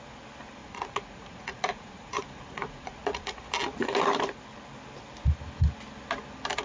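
Scissors snipping at a clear plastic packaging bag, a series of sharp clicks, with the plastic crinkling about four seconds in and two dull handling thumps shortly after.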